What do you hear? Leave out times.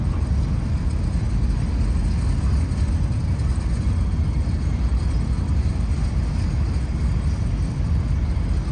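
Steady low rumble of a train in motion, heard from on board, holding an even level throughout.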